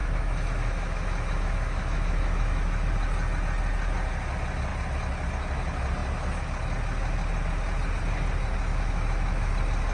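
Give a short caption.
1994 Case IH 7220 Magnum's six-cylinder diesel running, heard from inside the cab.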